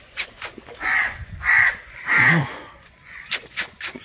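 A crow cawing three times in quick succession, with a few short sharp clicks around the calls.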